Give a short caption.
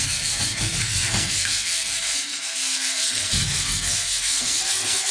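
Whiteboard eraser scrubbing across a whiteboard, wiping off marker writing in rapid back-and-forth strokes.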